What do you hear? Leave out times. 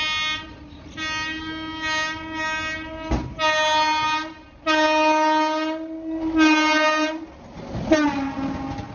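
Indian Railways WAP-7 electric locomotive sounding its horn in a string of about nine short and long blasts, the pitch dropping as it goes past.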